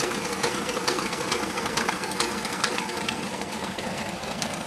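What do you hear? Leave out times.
1968 GMC C20's GMC V6 petrol engine idling with a quick, even ticking.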